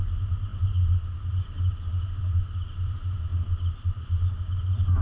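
Steady chorus of insects chirping in the grass and trees, a continuous high trill with faint repeating chirps, over a low steady rumble; a louder sound starts to rise near the end.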